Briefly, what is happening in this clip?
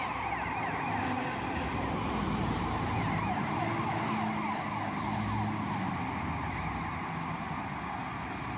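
Fire truck siren as the apparatus drives off, its pitch sliding down as it goes, over the sound of the truck.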